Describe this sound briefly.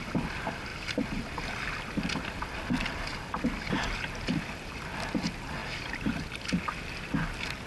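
Water splashing and sloshing close around a paddled kayak, a steady run of small irregular splashes, heard through a GoPro sitting just above the waterline.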